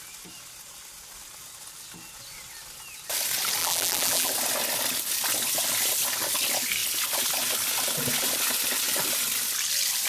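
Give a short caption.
Tap water running into a metal basin of vegetables, splashing as hands rub and rinse eggplants and cucumbers under the stream.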